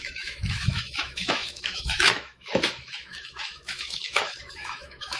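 Polystyrene foam packing pieces being pulled off a cardboard box and handled, with plastic bubble wrap rustling underneath: a string of short, irregular scrapes and crackles.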